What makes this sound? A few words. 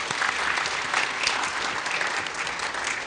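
audience applause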